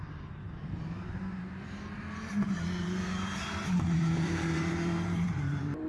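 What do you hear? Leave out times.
Rally car engines revving hard, pitch rising and falling through gear changes and lifts, with tyres squealing and scrubbing as the cars slide. Several cars are heard in turn.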